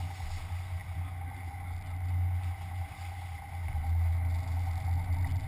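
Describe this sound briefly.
Sportfishing boat's engines running steadily, a low drone heard from on board, with a hiss of wind and water over it.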